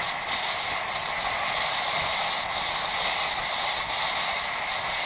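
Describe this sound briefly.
Bicycle being ridden off-road: steady rolling and mechanical noise from the tyres and drivetrain.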